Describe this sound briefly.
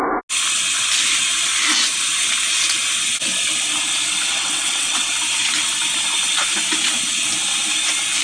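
Tap water running steadily into a stainless steel kitchen sink while fresh ears of corn are rinsed and husked under it, with a few sharp snaps from the husks being pulled off.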